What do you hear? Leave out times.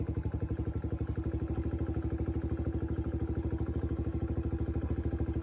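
An engine starts and runs at a steady idle.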